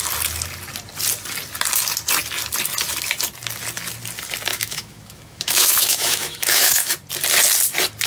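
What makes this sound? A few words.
slime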